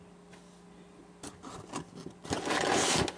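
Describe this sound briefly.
Packing material being pulled out of a shipping box: scattered crinkles and crackles.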